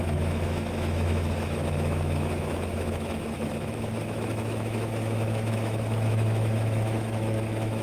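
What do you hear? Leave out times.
Steady drone of the Zeta FX-79 flying wing's electric pusher motor and propeller, heard through the onboard camera in flight.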